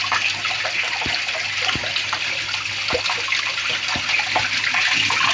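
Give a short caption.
Koi pond water splashing and trickling steadily as the fish crowd and churn at the surface.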